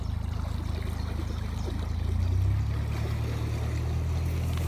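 Canal narrowboat's engine running with a low, steady hum as the boat passes; its note shifts and grows a little louder about two and a half seconds in.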